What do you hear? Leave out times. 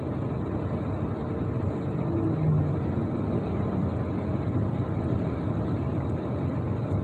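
Steady road noise inside the cabin of a Ford F-150 pickup cruising at highway speed: an even rumble of tyres and engine with no sudden events.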